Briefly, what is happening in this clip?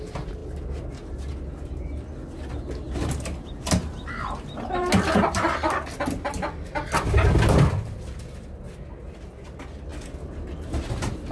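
Domestic chickens clucking now and then.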